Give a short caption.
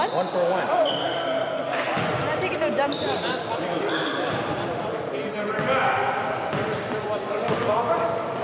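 Basketball game on a hardwood gym floor: the ball bouncing as it is dribbled, sneakers squeaking in short high chirps, and players calling out indistinctly, all echoing in the large hall.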